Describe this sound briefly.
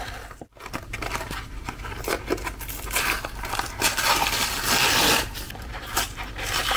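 Cardboard and paper being worked by hand: uneven rustling, crinkling and tearing, with scattered sharp clicks and taps.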